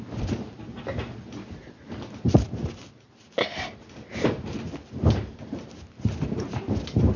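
Irregular dull bumps and rustling, about one a second: a phone's microphone being handled and knocked as it is moved about.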